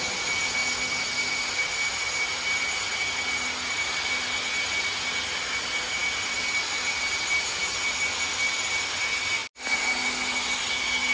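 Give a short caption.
Blower running steadily with a constant high whine, blowing dust off the floor.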